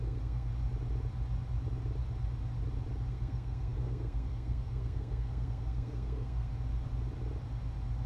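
A cat purring while it is stroked: a low, steady purr that swells and fades about once a second with its breathing.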